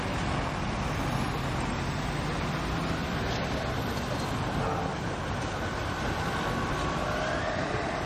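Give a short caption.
Turin 6000-series (Alstom Cityway) low-floor articulated tram running slowly past on its street rails through a junction. Steady city traffic noise lies under it.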